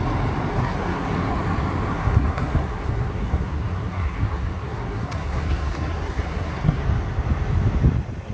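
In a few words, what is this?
wind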